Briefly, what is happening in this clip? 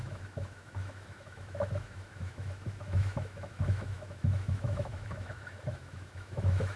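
Sit-on-top plastic kayaks being paddled on calm sea water: paddle splashes and water lapping and slapping against the hull. It comes as irregular dull knocks and surges.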